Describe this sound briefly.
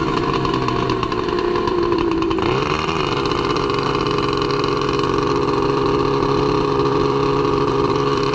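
Race snowmobile engine heard from onboard.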